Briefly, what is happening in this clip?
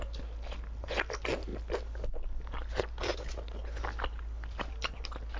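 Close-miked eating sounds: a person biting into and chewing soft braised pork belly, with many short wet smacks and clicks of the mouth.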